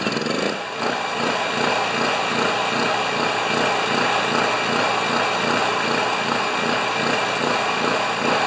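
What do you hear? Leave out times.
Champion 4000-watt generator's 196cc single-cylinder engine running steadily just after a pull-start.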